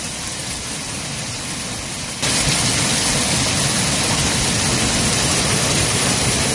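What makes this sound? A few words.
hail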